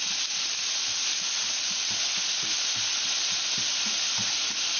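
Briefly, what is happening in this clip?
Minced lemongrass and scallion whites sizzling in hot oil in a nonstick frying pan, a steady hiss.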